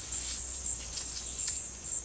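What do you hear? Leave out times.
Steady, high-pitched trilling chorus of night insects in the forest.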